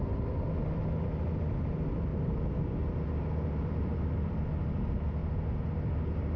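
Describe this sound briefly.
MAN LE280B 4x4 truck's diesel engine running while driving.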